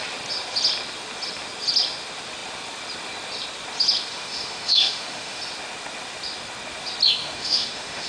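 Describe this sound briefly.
Recorded birds chirping, played from an iPad's speaker.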